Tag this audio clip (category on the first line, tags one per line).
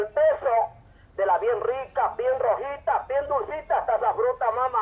Speech > Solo speech
sonsonate
central
salvador
voice
field
recording
street
el
america
vendor